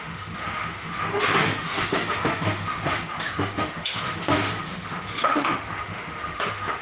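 Irregular metallic clanks and scrapes as a steel compression mould and tools are handled on a workbench. Under them runs a steady hum with a thin constant whine.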